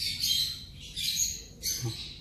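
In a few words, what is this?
lovebird chick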